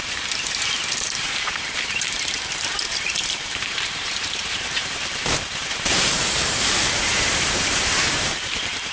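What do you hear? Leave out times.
Wet car-wash sponge scrubbing a soap-foamed plastic car bumper: a soft hissing rub with many small wet ticks.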